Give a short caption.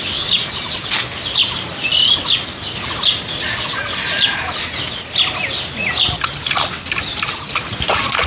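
A small bird chirping over and over.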